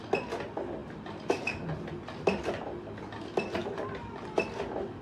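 Metal spoon clinking and scraping in a metal bowl of rice, repeated sharp clinks about once a second, several with a short bright ring.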